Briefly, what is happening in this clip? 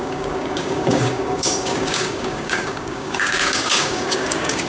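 Light, scattered clicks and taps of hands handling small objects and a sheet of paper nail forms, over a faint steady hum.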